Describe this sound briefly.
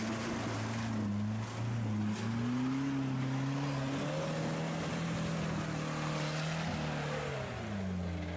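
GAZ-69 off-roader's engine working hard through deep mud.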